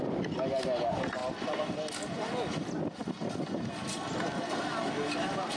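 Indistinct voices of people talking in the background, over steady outdoor noise, with scattered light clicks and knocks.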